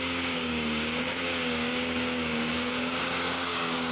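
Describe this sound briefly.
Pro Stock pulling tractor's turbocharged diesel engine idling.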